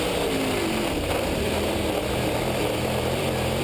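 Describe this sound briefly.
Dirt late model race car's V8 engine at racing speed, heard from an onboard camera.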